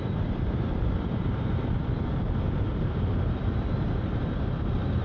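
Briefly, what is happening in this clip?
Steady wind rush on the microphone of a 150 cc motorcycle cruising at about 100 km/h, with the engine's hum underneath.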